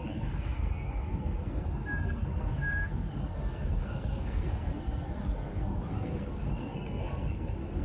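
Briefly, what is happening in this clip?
Steady road noise inside a moving car's cabin: engine and tyres running on a wet highway.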